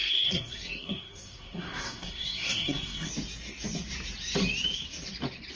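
Canaries giving short chirping calls a few times, with light taps and rustles of birds moving about the cage.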